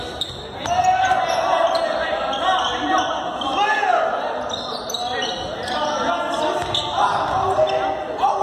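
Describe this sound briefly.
A basketball dribbling and bouncing on a hardwood gym floor during play.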